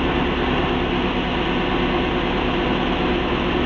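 The 1988 Dodge's electric radiator fan running, a steady hum with a few held tones, heard from inside the car's cabin. The engine computer (SMEC) has switched it on to bring the engine temperature down.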